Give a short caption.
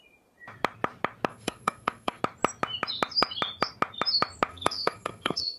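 A small metal hammer tapping rapidly on the top of a thin wooden stick, driving it into sand.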